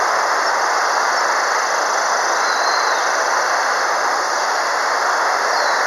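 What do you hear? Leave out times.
Crickets calling steadily over a low, even hiss of outdoor background noise.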